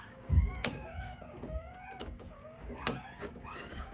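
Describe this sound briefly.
Many faint, high squeaks of newborn golden retriever puppies, over small clicks and scrapes of a metal pick prying rollers out of an Epson R2400 printer.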